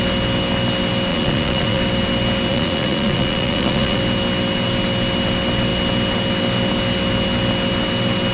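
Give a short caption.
Steady electrical hum and hiss with a thin high whine, the background of a Beech T-34 Mentor's intercom audio in flight, with the engine's steady drone muffled underneath.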